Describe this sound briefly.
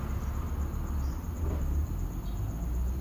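Outdoor ambience.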